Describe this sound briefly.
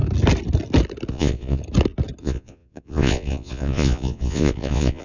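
Phone being jostled and rubbed as it is moved.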